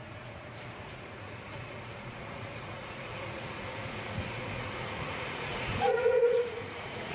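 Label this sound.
train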